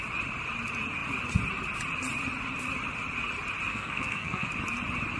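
Wood fire burning in a small grill, with faint scattered crackles, under a steady high-pitched chorus of night animals. A single dull thump about one and a half seconds in.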